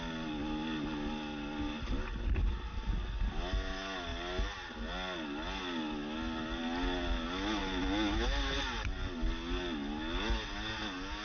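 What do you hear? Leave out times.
Dirt bike engine on rocky singletrack, its pitch rising and falling repeatedly as the throttle is worked.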